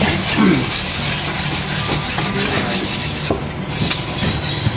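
Large knife sawing and scraping through scaly barracuda skin and flesh on a wooden chopping block, a rasping rub with a few light knocks of the blade on the wood.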